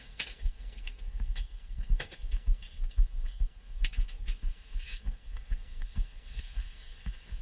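Irregular low thumps and knocks with a few sharp clicks, from movement and handling inside an ice-fishing shanty.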